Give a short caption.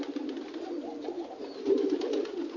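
Domestic pigeons cooing.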